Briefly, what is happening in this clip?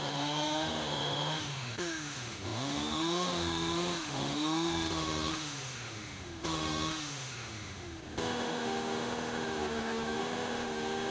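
Petrol chainsaw at full throttle cutting through a log.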